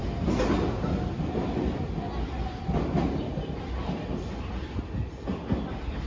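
Electric train running along the platform: a steady low rumble with wheel clatter over the rails, swelling a few times.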